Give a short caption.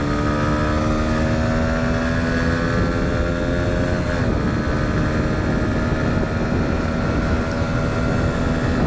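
Motorcycle engine pulling up through the gears.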